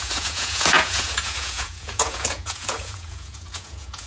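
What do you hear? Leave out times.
Bubble wrap crinkling and rustling as it is handled and pulled open, in short scattered crackles.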